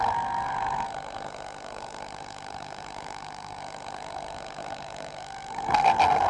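Diver's breathing underwater: a rush of exhaled air and bubbles at the start and again for the last second and a half. In between is a steady electrical hum.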